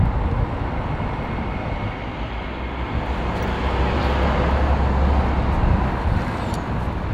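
Road traffic noise: a steady rush with a low rumble that swells louder about three and a half to five and a half seconds in as a vehicle passes, then eases off.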